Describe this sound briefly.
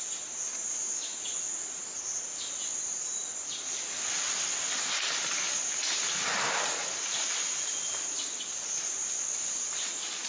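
Steady high-pitched drone of insects in the forest.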